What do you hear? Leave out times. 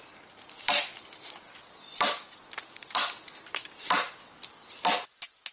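Axe chopping into a log.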